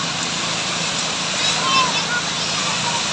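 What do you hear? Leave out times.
Small sea waves breaking and washing up on a sandy beach, a steady surf hiss, with distant voices of people in the water calling out now and then. A low steady hum runs underneath.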